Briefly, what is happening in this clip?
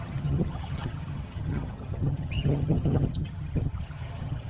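Wind buffeting the microphone on an open boat at sea, coming in uneven low gusts, with sea water lapping against the hull.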